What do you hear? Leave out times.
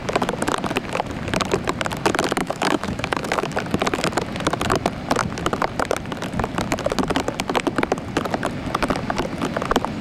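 Heavy rain falling, a steady dense patter of drops crackling close by.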